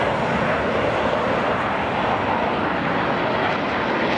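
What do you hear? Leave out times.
Boeing 737-500's CFM56 jet engines running during pushback: a steady, loud roar with a thin high whine above it.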